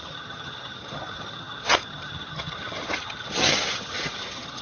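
Brief crunching rustle of dry ground litter, with one sharp click about two seconds in, over a steady high-pitched whine in the background.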